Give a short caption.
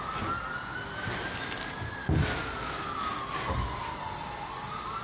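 Emergency vehicle siren in a wail pattern.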